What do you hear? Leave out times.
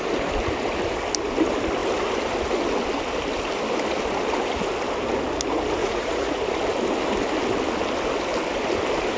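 Steady rushing of flowing water, a stream or river current running on without a break.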